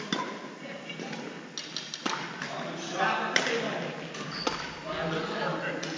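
Badminton rally in a large echoing gym: sharp racket hits on the shuttlecock, four in about five seconds at uneven gaps, over overlapping voices of players in the hall.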